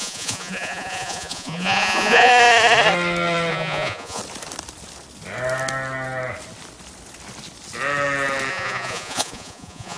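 Sheep bleating: a faint call, then a long loud bleat about one and a half seconds in, then two shorter bleats, with light clicks and rustles between the calls.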